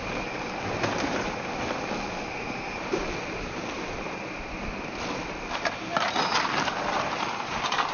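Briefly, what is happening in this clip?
Steady running noise of factory machinery and electric fans, with slabs of peanut-rice snack sliding off a conveyor onto a steel table. The crunchy pieces clatter as gloved hands break them up and scoop them into plastic bags.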